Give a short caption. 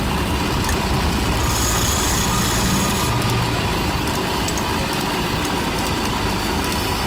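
Wood lathe running steadily and loudly while a hand chisel, braced on the tool rest, cuts into a spinning wooden leg.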